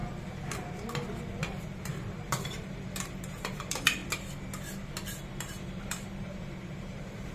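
Spoon stirring semolina cake batter with mango paste, sugar and oil in a bowl, with irregular clinks of the spoon against the bowl. The clinks stop about five and a half seconds in.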